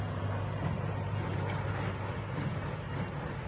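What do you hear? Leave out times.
Tractor engine running steadily under load as it pulls a working RXYK0910 round baler through straw.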